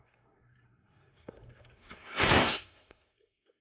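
A kwitis skyrocket of the red long loaded kind launching. About two seconds in its motor gives a loud rushing whoosh that swells and fades within a second as it takes off fast. A single sharp click comes just before.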